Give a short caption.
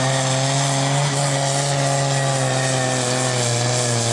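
Diesel pulling tractor's engine running at full load as it drags the weight sled, a loud steady note that wavers several times.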